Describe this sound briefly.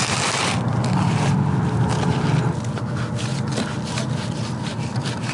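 Crunching and scraping of dirt against a plastic pop-up sprinkler body as it is worked out of the ground.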